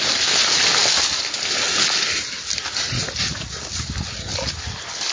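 Leaves and branches rustling and brushing close against the camera as someone pushes through dense overgrown brush, with scattered small snaps and a run of low thumps about three seconds in.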